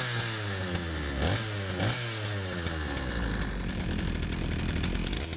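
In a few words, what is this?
chainsaw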